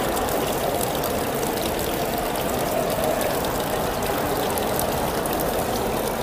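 Steady rushing background noise of a large public hall, with faint distant voices murmuring.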